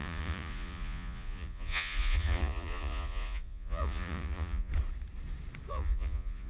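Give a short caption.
Wind rushing over a helmet-mounted action camera's microphone, with the scrape and hiss of a snowboard sliding and carving over packed snow.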